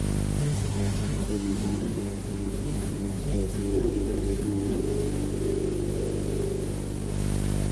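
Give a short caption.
Loud harsh static with a deep electrical buzz, a distorted glitch noise.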